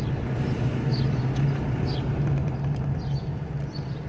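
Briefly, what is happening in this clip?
Car engine and road noise heard from inside the cabin while driving, a steady hum.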